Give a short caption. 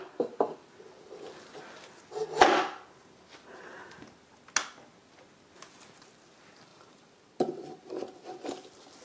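Knocks and clunks of an artificial Christmas tree's sections being handled and fitted together, with rustling of its stiff frosted branches. A few sharp knocks come early.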